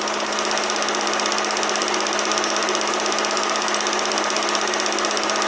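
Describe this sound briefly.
Film projector running: a steady mechanical whir and hum with hiss, unchanging throughout.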